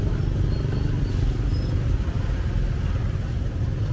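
Steady low rumble of a road vehicle running.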